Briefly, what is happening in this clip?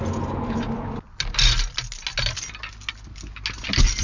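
Metal rattling and clinking from a steering-wheel lock and its keys being handled, over a steady low hum.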